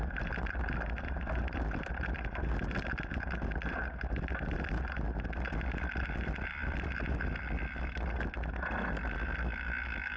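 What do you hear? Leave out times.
Mountain bike riding over a dirt forest trail, recorded by an action camera: low wind rumble on the microphone with tyre noise and frequent short rattles and knocks as the bike goes over bumps.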